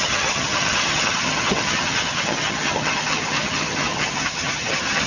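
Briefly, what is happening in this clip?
Homemade engine-driven band sawmill running steadily, its band blade sawing lengthwise through a log.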